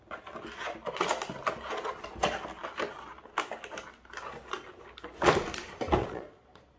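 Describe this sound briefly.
Hands unboxing a motherboard: cardboard box and inner tray sliding and scraping, crinkling of the packaging, and a few sharper knocks as box parts are set down on the table.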